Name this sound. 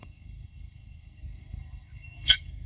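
monkey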